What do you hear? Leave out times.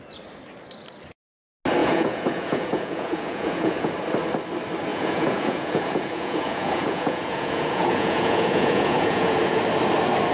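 Passenger train running past close by, its wheels clattering over the rail joints.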